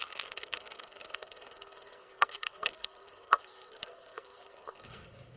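Oil filter canister being screwed back on under the car, with faint scraping handling noise, then several sharp separate clicks around the middle as the cap-type filter wrench and ratchet go onto it.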